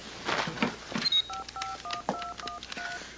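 Some rustling, then a telephone keypad dialing: about seven touch-tone beeps in quick succession, each a two-note tone.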